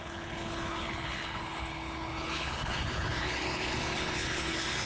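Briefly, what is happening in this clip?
A propeller aircraft engine droning steadily, gradually growing louder.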